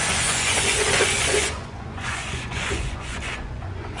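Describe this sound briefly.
Aerosol brake cleaner sprayed through its straw onto a new brake rotor's hub in two long hissing bursts.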